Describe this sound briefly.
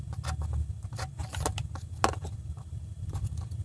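Scattered small clicks and ticks of scissors snipping and of small hard plastic model parts being handled and fitted, over a steady low rumble.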